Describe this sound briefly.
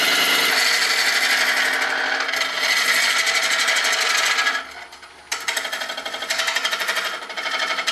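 Lathe turning tool cutting a spinning resin-and-wood hybrid orb.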